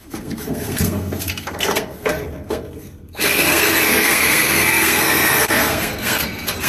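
Cordless reciprocating saw cutting through a pipe: a few knocks and rattles as the blade is set against the pipe, then continuous loud sawing from about halfway through, easing off briefly twice.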